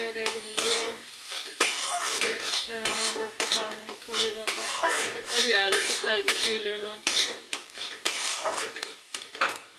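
Metal spatula scraping and clanking against an aluminium kadai as frying food is stirred and tossed over a gas flame, with a sizzle underneath. The scraping comes in quick repeated strokes, and the pan rings a little. It fades to a quieter sizzle near the end.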